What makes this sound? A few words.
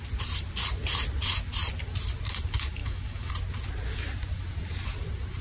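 paintbrush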